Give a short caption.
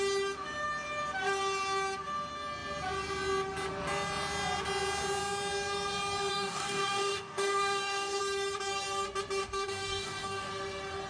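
Lorry air horns sounding in long held blasts, often several together in chords, as convoy trucks drive past, over the low running of their diesel engines.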